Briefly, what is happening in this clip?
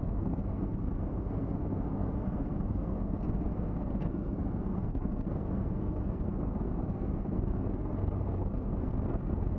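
Steady low rumble of engine and road noise inside a moving vehicle's cabin, cruising without change.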